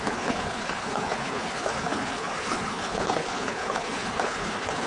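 Two small dogs eating blueberries off a wooden board: faint, irregular small clicks and taps of mouths on the berries and wood, over a low steady background hiss.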